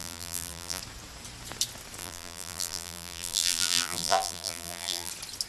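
Tap water running and splashing in a sink with scattered drips while a cat is being bathed. The splashing gets busier about three and a half seconds in, with a brief squeak about four seconds in.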